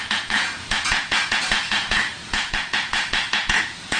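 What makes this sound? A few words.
mallet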